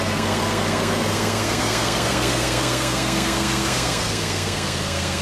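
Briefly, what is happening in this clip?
Tour bus engine pulling away.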